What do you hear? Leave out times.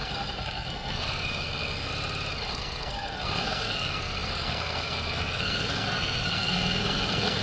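Harley-Davidson Street 750's V-twin engine running as the motorcycle is ridden off the street and through a parking garage. Its pitch rises and falls several times with the throttle.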